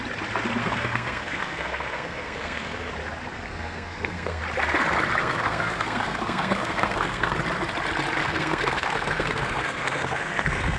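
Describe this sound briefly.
Water running over rocks in a stream or small cascade, a steady rush.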